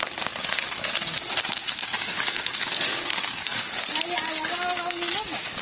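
Burning brush and dry vegetation crackling and popping densely in a wildfire. A person's voice calls out briefly, held on one pitch, from a little after three and a half seconds in.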